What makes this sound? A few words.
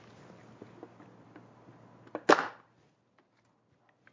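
food chopper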